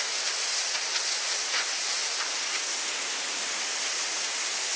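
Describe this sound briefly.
Pressure washer jet blasting water onto paving slabs, a loud, steady hiss and spatter as it strips the dirt off the patio.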